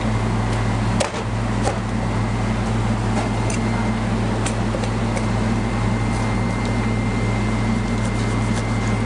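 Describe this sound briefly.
Steady low machine hum.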